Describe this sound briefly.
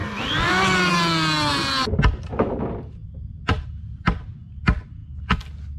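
Electric hand planer whining as it cuts a wooden beam, its pitch sagging as the blade bites and rising again, stopping abruptly.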